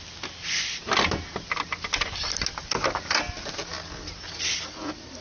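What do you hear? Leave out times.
Car hood being opened by hand on a 2000 Volkswagen Jetta.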